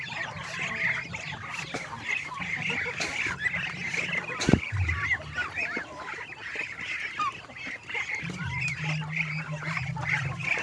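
A crowded flock of Muscovy ducks calling all at once, many short, high overlapping peeps and chirps, as the birds press round for feed. A single sharp knock comes about four and a half seconds in.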